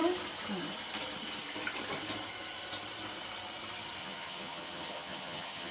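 Water running into a kitchen sink, a steady hiss, with a short stretch of a voice at the very start.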